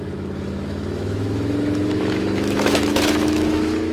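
Motor vehicle engine running steadily, its pitch slowly rising, as the camper van drives away.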